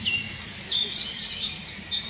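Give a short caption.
Songbirds singing.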